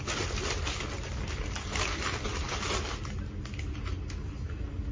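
Plastic shrink-wrap of a case of bottled water crinkling and crackling as a hand and a kitten push at it. The crackle is dense for about the first three seconds, then thins to scattered crackles.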